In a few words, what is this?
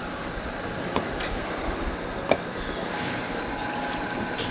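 pottery workshop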